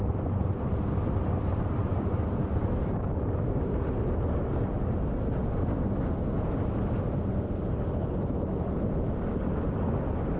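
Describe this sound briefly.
Boat engine running at speed with the hull planing across choppy water, wind rushing over the microphone and water hissing past.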